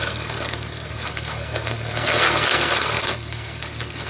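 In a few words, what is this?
mesh rustling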